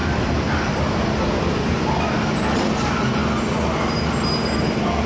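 Diesel express train standing at the platform with its engines idling in a steady low rumble.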